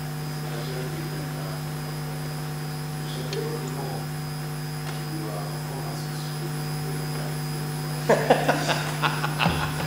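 Low, steady electrical hum in the chamber's audio feed, with a brief cluster of clicks and knocks about eight and a half seconds in.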